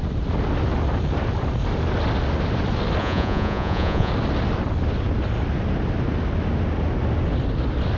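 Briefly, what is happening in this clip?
Enduro motorcycle riding at a steady speed: the engine running evenly under wind noise on the microphone.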